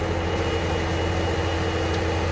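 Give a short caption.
Bobcat T190 compact track loader's diesel engine running steadily while its soil conditioner works through turf.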